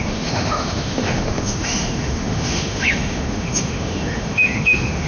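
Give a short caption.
Wild birds chirping and calling in bushland.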